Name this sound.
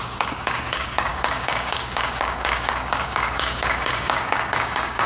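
clapping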